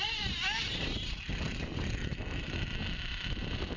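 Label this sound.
RC car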